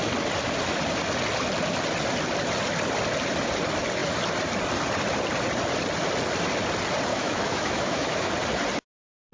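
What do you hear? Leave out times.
Rushing water of a rocky river.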